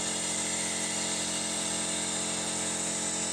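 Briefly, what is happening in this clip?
Datsun Go's three-cylinder petrol engine running steadily during a carbon-cleaner decarbonising treatment, drawing cleaner in through a hose into the intake, with a steady whine and hiss.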